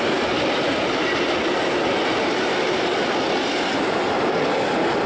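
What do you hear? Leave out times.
Container wagons of a freight train rolling past close by: a steady, loud rumble of steel wheels on the rails that keeps up without a break.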